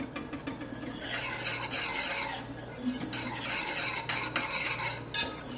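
Thick brown sugar sauce boiling in a small saucepan, a rapid, steady bubbling and popping. A wire whisk stirs through it near the start.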